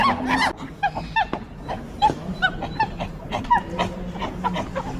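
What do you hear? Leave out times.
Monkeys giving short, high squeaky chirps.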